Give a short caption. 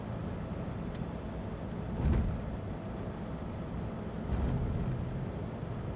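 In-cabin noise of a 2009 Land Rover Defender 90 cruising on a motorway: the steady low rumble of its Ford Puma diesel engine and tyres.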